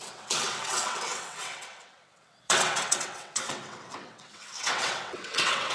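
Corrugated sheet metal being handled while it is measured and marked, giving several sudden scrapes and rattles that each fade over a second or so.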